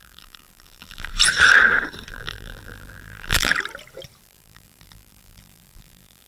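Water Wolf underwater fishing camera cast out on the line with an umbrella rig: a burst of rushing noise for about a second, then one sharp smack as it hits the water about three and a half seconds in, followed by faint, muffled underwater sound.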